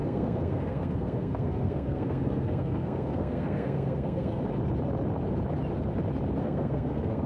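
Wind rushing over the microphone of a motorcycle being ridden at speed, a steady loud rumble with the bike's engine and road noise underneath.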